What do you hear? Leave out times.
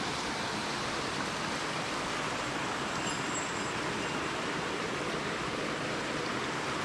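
Small mountain stream rushing over rocks and a little cascade close to the microphone.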